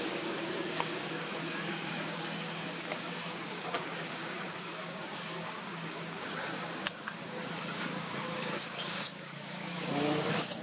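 Outdoor background noise with faint, high bird-like chirping, and a few sharp high squeaks or clicks late on.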